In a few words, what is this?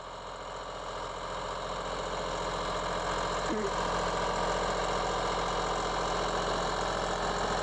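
tractor engine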